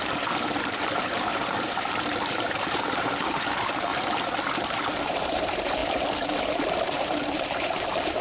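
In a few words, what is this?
water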